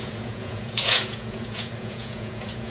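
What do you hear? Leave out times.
Rummaging and handling sounds: a few short rustles and knocks.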